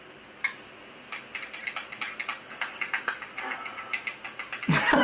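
Rapid, irregular clicking taps of typing on a phone keyboard. A louder voice breaks in near the end.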